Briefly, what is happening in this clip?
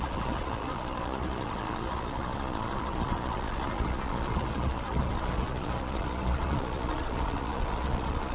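Diesel engine of a 1974 Caterpillar 14G motor grader idling steadily.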